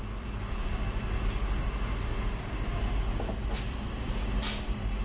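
Steady low rumble with an even hiss over it, background room noise, with a faint click or two near the end.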